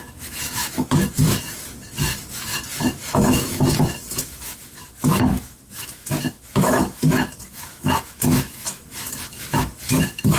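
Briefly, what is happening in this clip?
Wooden spatula scraping and knocking against a coated pan in quick, irregular strokes, stir-frying sticky soy-glazed dried anchovies.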